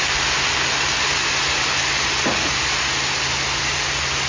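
Soy sauce, garlic and ginger sizzling in sesame oil on a hot Blackstone flat-top griddle around a cabbage stir-fry, a steady hiss.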